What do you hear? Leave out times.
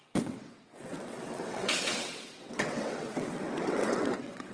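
Small hard wheels rolling over concrete.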